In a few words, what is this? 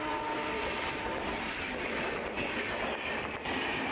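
passenger train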